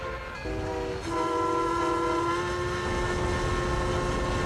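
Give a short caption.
Locomotive horn sounding a chord of several notes.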